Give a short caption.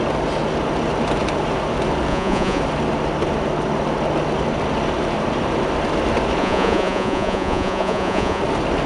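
A Jeep driving along a wet, slushy road, heard from inside the cab: a steady rumble of engine and tyre noise.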